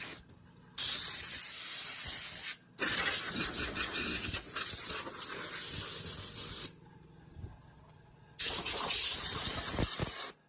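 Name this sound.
compressed air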